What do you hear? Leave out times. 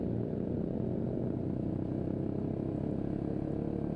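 Honda CBR150R's single-cylinder engine running while riding, its pitch shifting up and down with the throttle.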